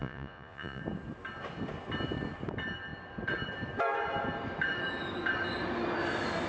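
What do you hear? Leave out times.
Tri-Rail push-pull commuter train with its BL36PH diesel locomotive rolling into a station.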